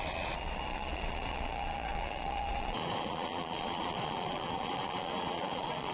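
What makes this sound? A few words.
running water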